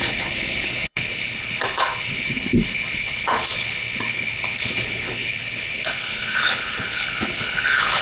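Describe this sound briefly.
Beet and tomato mixture frying in a non-stick pan.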